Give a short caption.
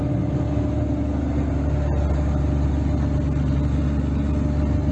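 ZTS 16245 tractor's diesel engine running steadily under load while driving a rear-mounted Huki 265 snow blower, heard from inside the cab.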